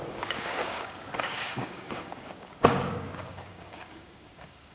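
Black foam gimbal carry case being opened by hand: the lid rubs and scrapes against the base twice, with a sharp knock about three seconds in, then lighter handling sounds.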